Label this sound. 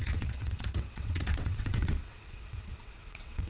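keyboard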